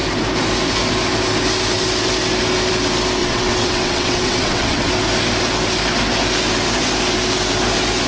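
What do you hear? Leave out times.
A water tanker truck's engine running steadily while water sprays from a hose onto pavement.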